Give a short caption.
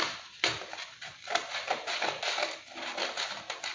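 Plastic wrapper of an instant noodle packet crinkling and tearing as it is opened by hand, in irregular crackles.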